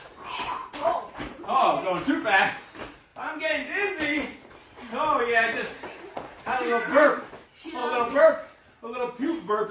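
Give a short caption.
Repeated slaps and thuds of hands and feet striking a rubber gym floor during a fast bodyweight exercise.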